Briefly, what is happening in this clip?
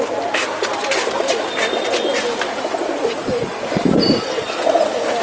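A flock of domestic pigeons cooing together in a steady low murmur.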